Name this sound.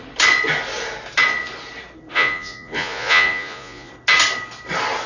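cable machine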